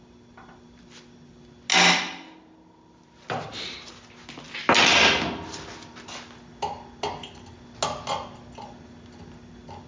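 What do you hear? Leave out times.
A cordless drill bores into the steel shock mount bracket on a car frame rail.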